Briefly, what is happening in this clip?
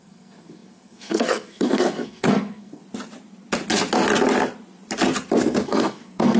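Metal desk cable-grommet cap rattling and clattering in its ring as it is pushed up from below and drops back, in a series of irregular bursts.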